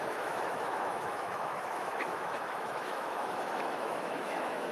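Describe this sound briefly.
Steady rushing wash of rippling, lapping water.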